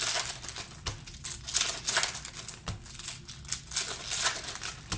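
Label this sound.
plastic wrapper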